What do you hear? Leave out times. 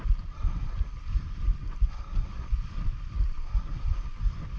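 Wind buffeting the microphone of a camera on a mountain bike in motion: loud, jumbled low gusts. Under them runs a faint, steady high hum.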